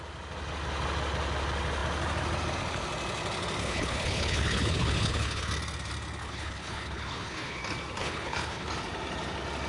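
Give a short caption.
International MaxxForce DT 7.6-litre turbocharged inline-six diesel engine running at idle on a test run, a steady low diesel idle.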